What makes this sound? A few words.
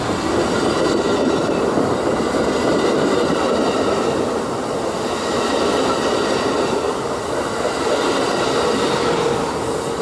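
passenger train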